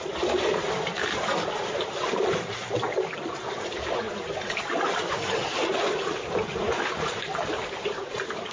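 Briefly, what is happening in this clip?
Seawater splashing and trickling around a sea kayak as it moves through a low sea cave, in irregular small splashes.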